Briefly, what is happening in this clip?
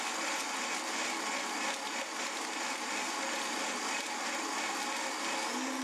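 Countertop blender running on a batch of almond milk with pitted medjool dates and vanilla.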